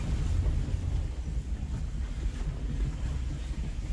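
Steady low rumble of road and wind noise inside a moving car's cabin, with wind buffeting the microphone.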